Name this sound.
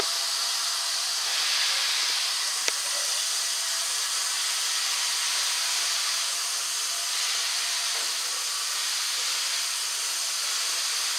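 steam locomotive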